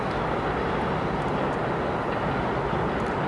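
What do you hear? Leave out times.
Double-stack container freight train rolling past, a steady even rumble of wheels and railcars.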